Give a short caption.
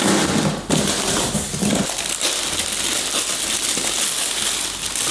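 Tissue paper crinkling and a cardboard box rustling as a parcel is opened and unpacked by hand.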